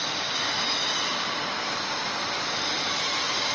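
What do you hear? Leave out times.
Quartz-slab production line machinery running: loud, steady mechanical noise from the roller conveyors and plant, with a few faint steady hum tones.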